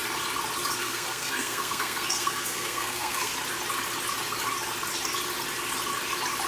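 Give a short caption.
Aquarium filter running: a steady trickle of water with small bubbling ticks, over a faint steady hum.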